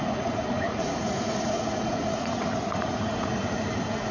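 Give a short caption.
Steady hum of a running motor.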